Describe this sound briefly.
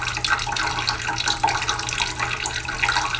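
Close-up sounds of soft dough being stirred and kneaded by hand.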